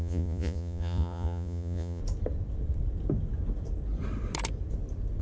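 Small clicks and taps of a plastic water bottle being handled and a spoon against a ceramic bowl, over a steady low rumble, with a couple of sharper clicks near the end.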